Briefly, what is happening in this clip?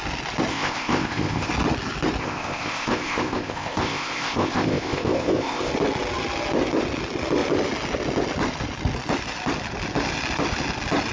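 Aerial fireworks bursting and crackling, many sharp bangs in quick, irregular succession.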